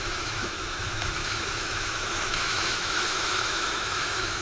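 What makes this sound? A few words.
river rapids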